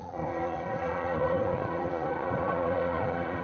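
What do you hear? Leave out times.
Diesel freight locomotive's multi-note air horn sounding a series of long blasts, each a steady chord, with short breaks between them, over a low, steady rumble from the approaching train.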